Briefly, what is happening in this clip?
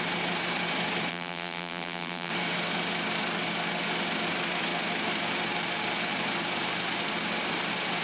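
Vibratory deburring machine running, with springs churning in finishing media: a loud, steady hiss and rattle with a thin high whine.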